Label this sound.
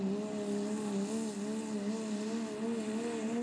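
diesel engine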